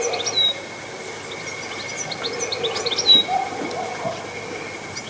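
A garden songbird singing in the background: a phrase of quick high notes ending in one clearer note, twice, a few seconds apart, over a faint steady high tone.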